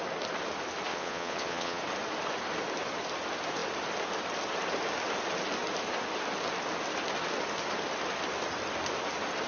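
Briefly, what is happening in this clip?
A steady, even hiss with faint scattered ticks.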